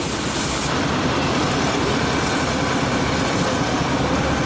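Heavy diesel engine running steadily at idle: a constant low drone that does not change.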